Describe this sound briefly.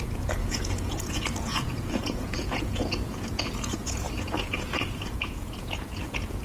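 Close-miked chewing of a soft, creamy fruit piece dipped in white cream: wet, sticky mouth clicks and smacks at irregular intervals, a few louder ones among them.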